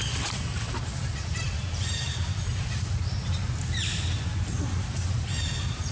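Short, high-pitched animal calls repeating about once a second, some sliding down in pitch, over a steady low rumble.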